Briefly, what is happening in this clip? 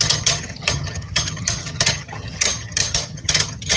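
Two Beyblade Burst tops, Super Hyperion and Dusk Balkesh, spinning together in a plastic stadium.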